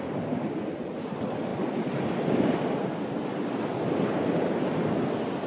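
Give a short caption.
Small waves washing onto a sand and pebble shore.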